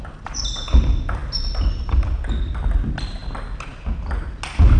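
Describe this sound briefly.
Table tennis rallies: the ball clicking sharply off bats and table, some hits with a short high ping, and loud low thuds from the players' footwork on the wooden hall floor.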